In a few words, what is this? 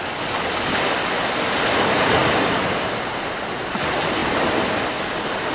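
ocean waves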